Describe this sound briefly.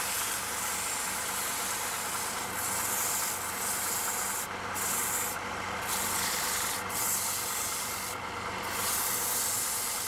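Wood lathe running with a steady hum while a chisel cuts the spinning wooden piece.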